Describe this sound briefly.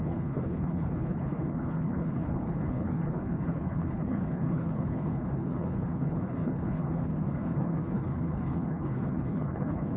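Steady cabin noise of a Boeing 737-800 in flight, heard from a window seat beside the engine: the CFM56-7B turbofans' deep drone and rushing airflow, with a faint thin high whine above it.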